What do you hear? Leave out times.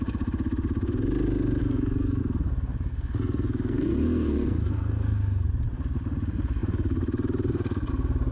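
KTM 500 EXC single-cylinder four-stroke dirt bike engine pulling along a trail.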